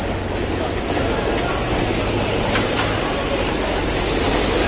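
Pond water pump running with a steady hum, its outlet pipe gushing water into the pond.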